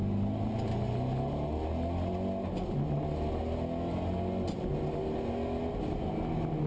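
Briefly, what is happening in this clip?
Mitsubishi Galant VR-4's turbocharged four-cylinder engine, heard from inside the cabin while driven hard. The revs climb and drop over and over with gear changes and corners.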